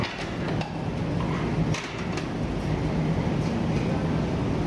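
Restaurant din: a steady low hum under dense noise, with a few sharp clinks and knocks of tableware.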